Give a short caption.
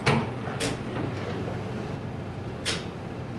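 A door being unlocked and opened.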